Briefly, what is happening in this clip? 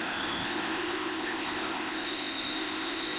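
Electric drill boring a hole into a rubberwood table rail.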